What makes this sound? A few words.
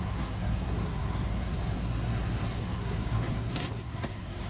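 fire engine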